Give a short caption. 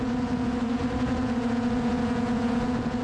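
Quadcopter drone's propellers humming steadily in flight: one even, pitched hum with overtones over a rushing noise.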